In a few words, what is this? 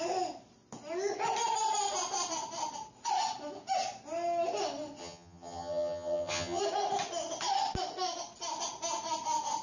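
baby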